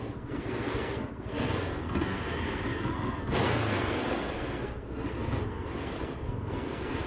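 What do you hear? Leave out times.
Yamaha Fazer motorcycle engine running low and steady, heard from a helmet camera.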